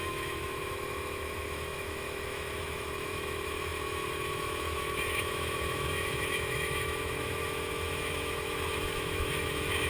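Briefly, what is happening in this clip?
Go-kart engine running at speed, its note rising and falling gently as the kart accelerates and eases off through the corners, with low wind rumble on the microphone.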